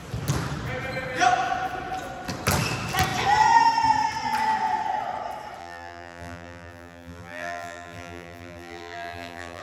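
Volleyball rally: sharp smacks of the ball being hit, about half a second in and twice more around two and a half to three and a half seconds in, with players shouting calls. The sounds echo in a large gym hall.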